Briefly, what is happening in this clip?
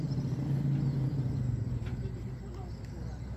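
A motor running with a low, steady hum.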